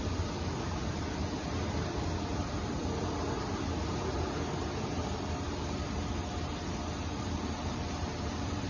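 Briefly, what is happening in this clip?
D&S 5000 touchless car wash running a wash cycle: a steady hiss of high-pressure water spray over a constant low hum from the machine as the gantry travels along a pickup truck.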